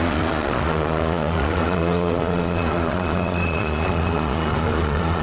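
Road traffic: car engines running with a steady low rumble.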